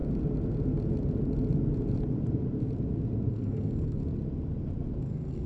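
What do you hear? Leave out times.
Car engine and road noise heard from inside the cabin while driving.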